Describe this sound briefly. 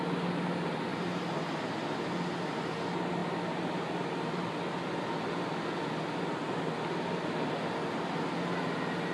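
São Paulo Metro Line 1 train standing at the platform, its onboard equipment giving a steady hum with a few held tones.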